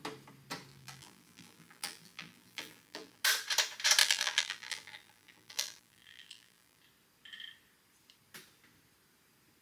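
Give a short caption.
Case panels of a Honda EM400 portable generator being fitted back on and fastened by hand: scattered clicks, taps and knocks.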